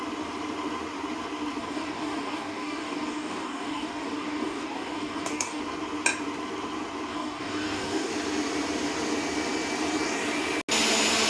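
Kenwood stand mixer's motor running steadily, its beater creaming butter, sugar and egg in the steel bowl. Two light clicks come about halfway through, and the sound drops out for an instant near the end.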